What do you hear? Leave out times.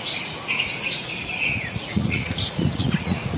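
Forest ambience.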